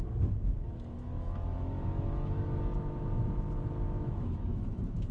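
Nissan Kicks e-POWER under hard acceleration, heard from inside the cabin. Its 1.2-litre three-cylinder petrol engine drives only a generator to charge the battery. Its note rises in pitch and holds, then fades about four seconds in, over a steady low road rumble.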